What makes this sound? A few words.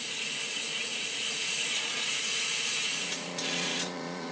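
blast gun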